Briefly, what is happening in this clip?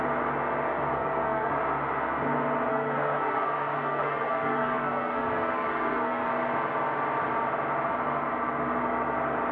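Large hanging gong played with soft felt-headed mallets in a continuous roll. It makes a steady, dense drone of many overtones at an even loudness, with no single strike standing out.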